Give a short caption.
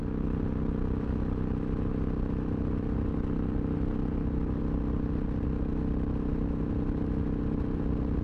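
Harley-Davidson V-twin motorcycle engine running at a steady cruise while being ridden.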